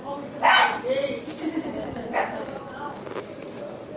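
A puppy giving a short, loud yip a little under a second in, followed by softer whining and a second, weaker yelp later on.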